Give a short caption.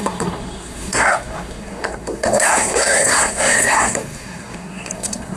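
A metal spoon stirring and scraping around a metal pot of boiling rock-sugar syrup in repeated bouts of strokes, with the syrup bubbling between them. The syrup is being cooked down to drive off its water.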